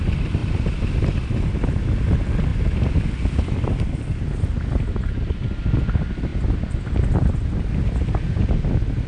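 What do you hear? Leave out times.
Wind buffeting the microphone of a camera carried in flight on a tandem paramotor: a steady, loud, low rush of air noise.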